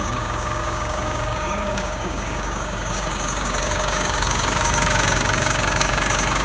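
Diesel engine of a New Holland TS100 tractor idling steadily with an even low pulse, growing louder about halfway through.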